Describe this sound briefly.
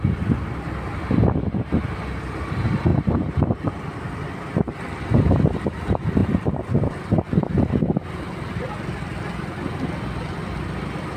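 Motorcycle and truck engines with road noise, the microphone buffeted by wind in irregular gusts.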